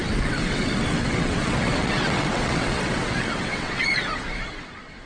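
Ocean surf washing in steadily, with a few short bird calls over it; the surf fades down near the end.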